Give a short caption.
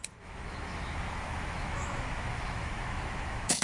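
Remington Model 1875 single-action CO2 air revolver firing wadcutter pellets.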